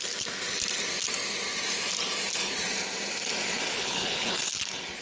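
Shark vacuum cleaner running over carpet, its motor and airflow a steady noise. Sharp clicks and rattles come through it as it sucks up small hard debris such as paper clips and washers, the loudest clatter about five seconds in.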